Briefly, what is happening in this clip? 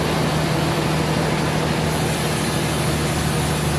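Sawmill band saw running, its blade cutting through a trembesi (rain tree) log with a steady machine hum and hiss.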